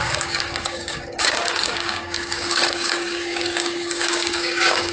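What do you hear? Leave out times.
Crumpled sheets of ruled notebook paper crinkling and rustling in the hands as they are unwrapped from around eggs, with irregular sharper crackles.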